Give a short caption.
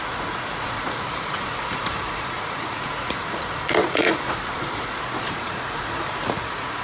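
Plastic Lego bricks clicking as pieces are handled and pressed onto the model.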